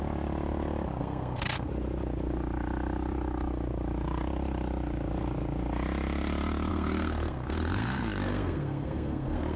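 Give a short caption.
Yamaha Raptor 700R quad's single-cylinder four-stroke engine running under a varying throttle, its pitch rising and falling, with clattering and occasional sharp knocks from the machine over rough ground.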